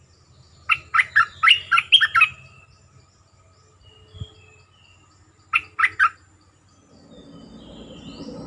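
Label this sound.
bulbul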